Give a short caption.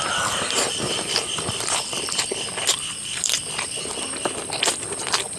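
Close-miked eating: chewing and crunching of rice, chicken curry and raw cucumber, with sharp wet mouth clicks and smacks at irregular intervals, over a faint steady high tone.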